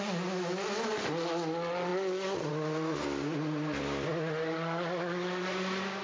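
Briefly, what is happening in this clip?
Rally cars driven flat out, one after another, on a stage. Their engines rev hard, and the engine note climbs and drops again and again as they change gear.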